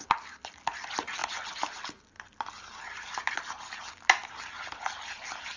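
Metal spoon stirring thick hummus in a stainless steel bowl: continuous wet scraping with sharp clicks where the spoon knocks the bowl's side, pausing briefly about two seconds in.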